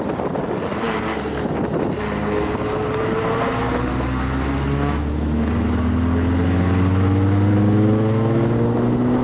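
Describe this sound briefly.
Audi TT engine heard from inside the cabin at speed on a circuit.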